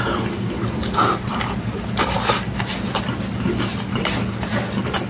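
Soft eating sounds of chicken biryani eaten by hand: faint chewing and lip smacks, with light clicks as fingers scoop rice off a plastic sheet, over a low steady hum.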